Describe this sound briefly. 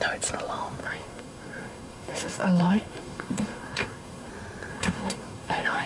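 A woman whispering in short phrases with brief pauses.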